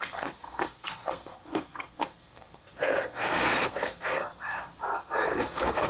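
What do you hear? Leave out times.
Chewing and wet mouth sounds of someone eating a soft boiled-potato and tomato gratin: a run of small clicks and smacks.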